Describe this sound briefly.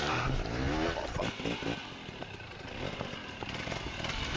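Hard enduro dirt bike engine revving up and down as the rider works through a rocky section.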